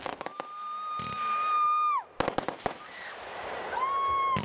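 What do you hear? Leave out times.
A run of sharp bangs and crackles, with two high whistles among them.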